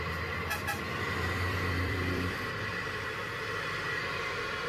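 A vehicle driving on the road, heard from inside the cab: engine and road noise, with a steady low drone that stops about two and a half seconds in.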